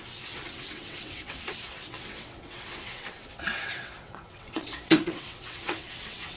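Paper towel rubbed in strokes over a wet palette's stained white surface with rubbing alcohol, wiping the paint stain off. A sharp knock comes a little past halfway.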